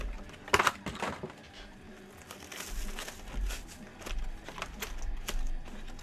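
Trading-card boxes and their plastic wrapping being handled: irregular crinkling and rustling with scattered light taps and clicks, loudest about half a second in.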